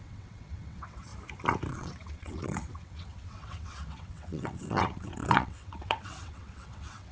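French bulldog puppy gnawing and chewing a pig trotter: irregular crunches and wet chewing, the loudest run about four and a half seconds in.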